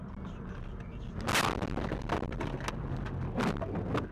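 A vehicle collision. Steady engine and road noise, then a loud crash about one and a half seconds in, followed by several more sharp bangs and crunches over the next few seconds.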